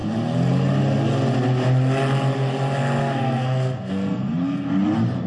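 Demolition derby cars' engines running under throttle as they race a figure-8 course: a steady engine note for most of the time, then an engine revving up in pitch near the end.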